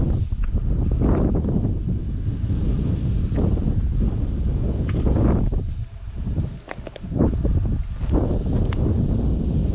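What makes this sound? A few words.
wind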